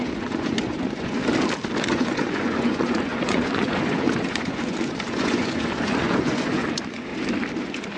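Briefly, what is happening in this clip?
Mountain bike rolling fast down dirt singletrack, heard from a camera mounted on the rider: tyres crunching over dirt and dry leaves, with frequent clicks and rattles from the bike over bumps.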